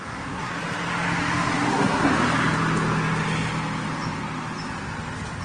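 A motor vehicle passing by, its engine and road noise swelling to a peak about one and a half seconds in and then slowly fading.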